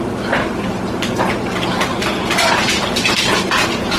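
Two pet dogs playing and tussling over a bone: faint scattered clicks and a few short, brief noises over a low steady room hum.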